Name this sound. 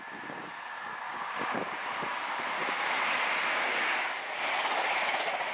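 train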